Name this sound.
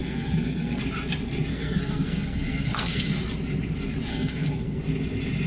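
potter's wheel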